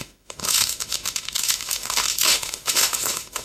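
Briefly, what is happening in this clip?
Foil wrapper of an NRL Priority trading-card pack crinkling and tearing as it is ripped open and peeled off the cards.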